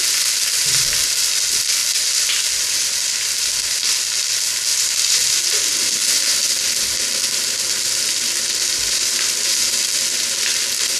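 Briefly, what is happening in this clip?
A piece of raw meat searing in a hot black steel pan, sizzling steadily with small crackles from the spitting fat.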